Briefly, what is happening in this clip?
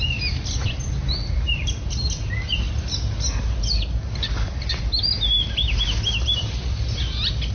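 Small birds chirping, many short high calls and quick little whistles, with a few sharp clicks and a steady low rumble underneath.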